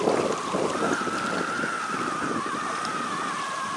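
Wind buffeting the microphone in gusts, strongest in the first second, over a thin steady whine that wavers and slowly falls in pitch.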